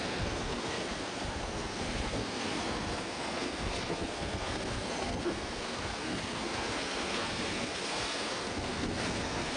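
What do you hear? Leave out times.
Steady, loud rush of whitewater as an inflatable raft runs a big river rapid, waves breaking against its tubes, with wind rumbling on the microphone.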